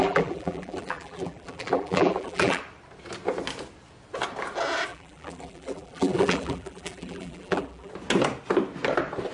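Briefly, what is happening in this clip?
Toyota Prius plastic air cleaner housing being worked loose and lifted out of the engine bay: irregular knocks, rattles and scraping of hard plastic against plastic and engine parts.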